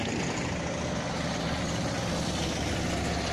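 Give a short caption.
A convoy of small mini-truck campaign vans driving past one after another, their engines and tyres on the road swelling and fading as each goes by.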